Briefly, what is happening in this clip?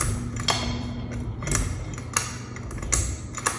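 Ceiling fan pull-chain switch on a Seagull Lighting 52-inch fan, clicking as the chain is pulled.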